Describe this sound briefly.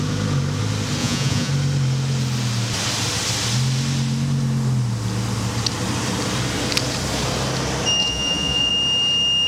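Audi R8's tuned V10 engine running at idle, with several brief throttle blips that raise its pitch and let it fall back.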